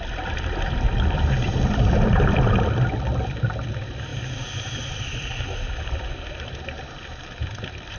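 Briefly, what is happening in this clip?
Scuba diver breathing through a regulator underwater: a soft hiss on each inhale.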